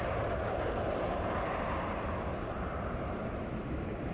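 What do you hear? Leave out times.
Jet airliner engine noise as a plane passes.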